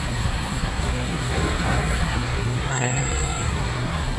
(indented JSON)
{
  "title": "Gonghe Rd., East Dist., Chiayi City - Walking in the traditional market",
  "date": "2017-04-18 09:47:00",
  "description": "Walking in the traditional market, Traffic sound, Many motorcycles",
  "latitude": "23.48",
  "longitude": "120.46",
  "altitude": "42",
  "timezone": "Asia/Taipei"
}